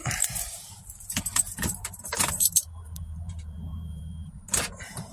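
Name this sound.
car keys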